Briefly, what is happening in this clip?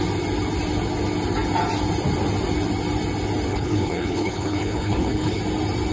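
Brake lathe running steadily while turning a brake disc: a constant motor hum with a steady tone, and a few light clicks.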